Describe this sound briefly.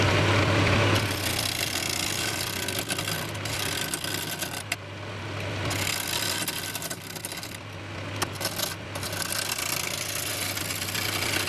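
Wood lathe running with a steady motor hum while a hand-held turning tool cuts the spinning bird cherry bowl blank: a continuous scraping hiss of wood being shaved.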